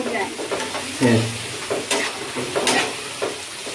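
Sliced onions frying in hot oil in a metal pot, sizzling steadily while being stirred, with a spoon clinking against the pot a couple of times.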